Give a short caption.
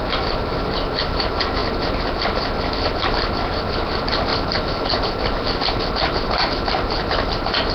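Plastic ratcheting film developing reel being twisted back and forth to wind 35mm film onto its spiral.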